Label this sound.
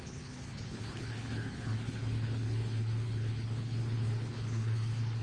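engine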